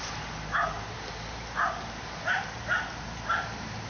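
A dog barking repeatedly: five short, sharp barks, about one a second, over a steady low rumble.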